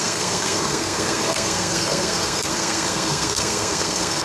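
A hand swishing and rubbing fried mung dal in a bowl of water to wash it, with a few small clicks of the lentils or fingers against the bowl.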